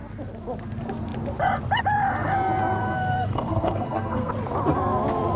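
A rooster crowing, its long held last note ending about three and a half seconds in, followed by chickens clucking.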